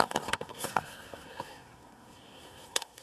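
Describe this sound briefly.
Sharp plastic clicks and knocks of a Nerf Roughcut blaster being handled while it is reloaded.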